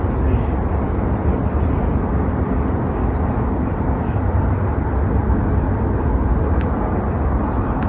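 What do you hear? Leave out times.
Crickets chirping in a continuous, fast-pulsing high trill over a low steady rumble.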